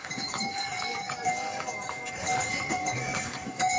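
Hooves of a mule clopping on a stone path, with the bells on its harness ringing steadily as it walks.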